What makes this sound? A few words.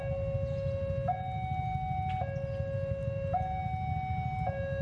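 level crossing alarm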